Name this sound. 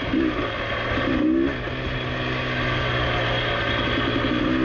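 dirt bike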